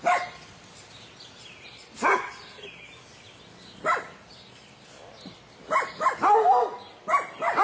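Dog barking: short single barks a second or two apart, then a quicker run of barks and yips near the end.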